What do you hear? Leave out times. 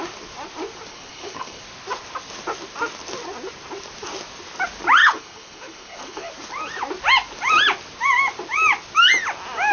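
Newborn Golden Retriever puppies squealing and whimpering: many short high squeaks, each rising and falling in pitch.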